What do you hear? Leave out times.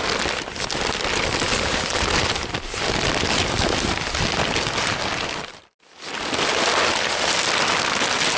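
Newspaper pages rustling and crinkling as they are handled. There are three long stretches with two brief silent breaks between them.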